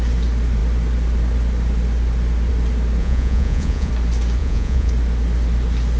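Steady low mechanical hum, with a few faint rustles and taps from the pages of a picture book being handled.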